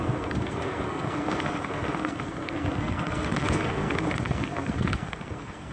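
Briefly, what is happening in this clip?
Mountain bike rolling along a dirt forest trail: wind buffeting the microphone over the rumble of the tyres, with frequent knocks and rattles from the bike over bumps and roots.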